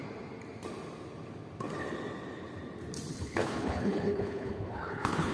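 Badminton rackets striking a shuttlecock in a doubles rally: several sharp, irregularly spaced hits that echo in a large indoor hall.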